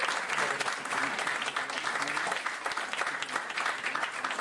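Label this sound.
applause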